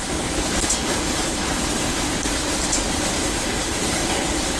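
A few faint computer mouse clicks, about four, spaced irregularly, over a steady low electrical hum.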